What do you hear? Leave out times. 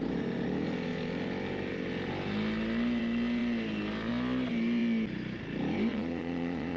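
Honda CRF300L's single-cylinder four-stroke engine running under way, its note rising and falling with the throttle, over a steady rush of wind and road noise.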